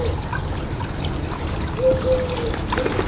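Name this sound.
rushing noise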